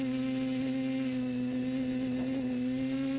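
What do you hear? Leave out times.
Quadcopter's electric motors and propellers humming steadily in flight, heard close up from on board, one strong low tone with overtones whose pitch wavers slightly.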